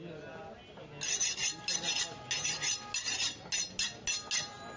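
A butcher's knife and cleaver scraped against each other in quick strokes, about three or four a second, starting about a second in, with a faint metallic ring: the blades being honed edge on edge.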